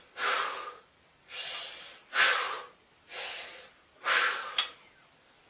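A weightlifter bench-pressing a barbell, taking hard, hissing breaths in and out, about one a second, with a short break near the end before one more sharp breath.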